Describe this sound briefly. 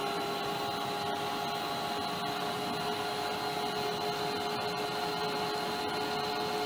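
Bosch electric meat grinder's motor running steadily with a whine, as its auger forces soft food out through the grinding plate.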